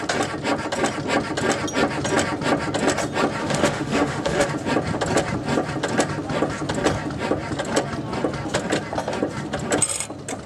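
Antique hopper-cooled stationary gas engine running, a dense rapid mechanical clatter from its flywheels and valve gear, briefly quieter about ten seconds in.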